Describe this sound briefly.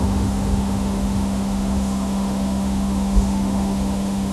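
A steady low hum runs under faint woodland background.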